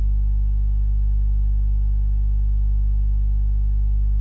Poznan, living room - subwoofer
sounds of circuits of my 150W subwoofer. no audio source is connected to it. this is its heartbeat. recorder gain cranked up to pick up the vibrations.